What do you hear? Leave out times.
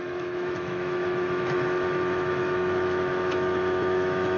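Onboard sound of a 1990 Footwork Arrows A11 Formula 1 car's Cosworth DFR V8, held at a steady high pitch at full revs down a straight.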